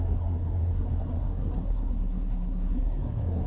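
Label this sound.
aircraft engine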